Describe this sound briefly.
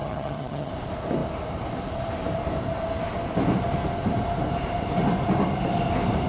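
Commuter train running at speed, heard from inside the leading car.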